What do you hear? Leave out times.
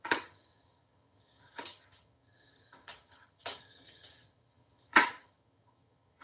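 Sharp knocks and taps of hands-on kitchen work while peeling garlic cloves, about seven of them, irregularly spaced, with quiet between.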